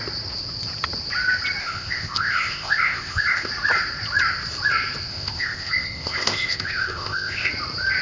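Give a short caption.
Forest ambience: a steady high-pitched insect drone, with runs of rapidly repeated chirping animal calls that pause now and then, and a few faint clicks.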